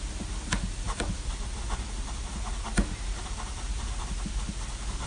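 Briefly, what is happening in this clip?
Pilot Custom 823 fountain pen with a medium nib writing on 90 gsm Rhodia paper: soft scratching strokes and irregular small ticks as the nib touches down and lifts, over a low steady hum.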